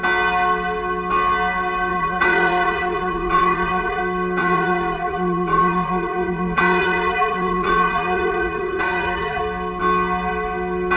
leipzig, nathanaelkirche, 12 uhr
1. september 2011, 12 uhr mittags läutet die nathanaelkirche.